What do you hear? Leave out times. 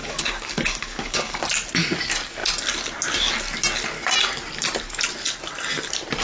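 Hands mixing rice and curry on stainless steel plates while eating by hand: scattered clicks, scrapes and light clinks of fingers and food against metal.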